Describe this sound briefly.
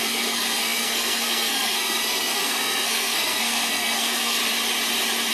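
Countertop kitchen blender running steadily at speed, a motor hum under a dense whir, blending a thick mole sauce of soaked ancho chiles, tomatoes and plantain with water.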